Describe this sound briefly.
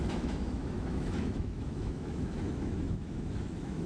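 New York City Subway 7 line trains of R62A cars running through an elevated station, a loud steady rumble of wheels on rail with clicking over the rail joints.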